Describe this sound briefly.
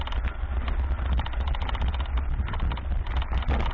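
Heavy wind buffeting on the camera's microphone, with a fast, uneven clatter of a mountain bike jolting over a rough dirt trail.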